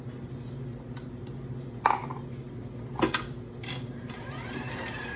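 Two sharp knocks against a stainless stand-mixer bowl, each with a short ring. Near the end the stand mixer's motor starts, its whine rising and then holding steady as the paddle runs at low speed through choux dough.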